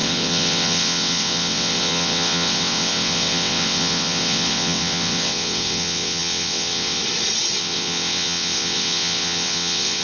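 BR Standard Class 4 2-6-4 tank locomotive 80002 standing in steam, letting off a steady hiss of steam.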